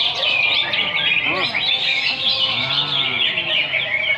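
Many caged songbirds singing at once: a dense, continuous chorus of rapid high chirps and trills, with no single bird standing out.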